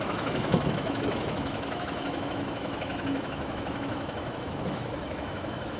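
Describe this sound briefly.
Train of passenger coaches hauled by a Class 27 Sulzer diesel locomotive rolling away along the track, its wheels and engine running together.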